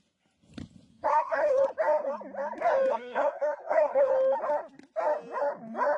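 Hunting hounds baying and yelping at quarry holed up in a burrow. After about a second and a half of near quiet, a nearly unbroken run of high, overlapping bays and yelps.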